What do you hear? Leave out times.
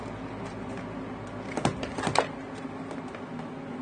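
Light clicks and taps of a small plastic toy glasses frame being handled and fitted against cardboard pieces.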